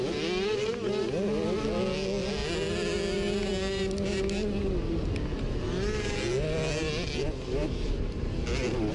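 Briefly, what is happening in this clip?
Small youth motocross bike engine heard on board, revving hard with its pitch rising and falling again and again as the throttle opens and closes through the corners and straights, over a steady rush of wind noise. Other small motocross bikes run close by.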